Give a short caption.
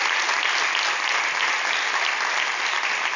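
A large audience applauding: many hands clapping at once, dense and steady.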